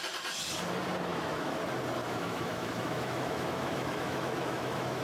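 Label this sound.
car engine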